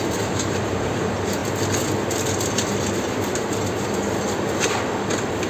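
Boiled potato rubbed down a stainless-steel box grater over a steel plate: soft, irregular scraping with scattered light clicks, over a steady background hum.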